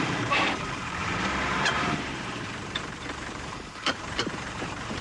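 Tyre change on a military Land Rover: scuffing on a gravel track as a wheel is moved, then a few sharp metal knocks from the wheel and wheel brace.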